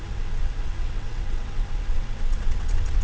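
Steady low hum and rumble of an open microphone, with a few faint computer keyboard clicks about two to two and a half seconds in as the video is stepped through frame by frame.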